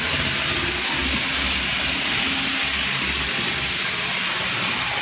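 N gauge model trains running on the layout's track: a steady hissing whir, with a faint low hum in the middle.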